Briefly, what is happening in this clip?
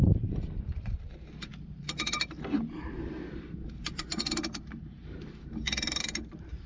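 Socket ratchet wrench clicking in about a dozen short runs of rapid clicks as it is swung back and forth, tightening a nut.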